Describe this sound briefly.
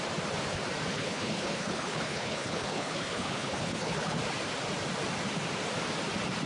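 Steady rush of wind and water on a lake under way, with wind buffeting the microphone.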